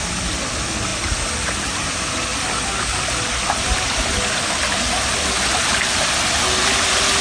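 Water spilling over small stone cascades into a shallow wading channel, a steady rush that grows gradually louder toward the end. A light splash or two from a child's feet wading in the shallow water.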